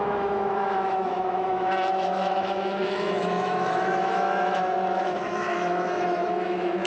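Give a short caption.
Ferrari 360 Challenge race car's V8 engine running under sustained power, holding a steady note that sags and rises slowly in pitch.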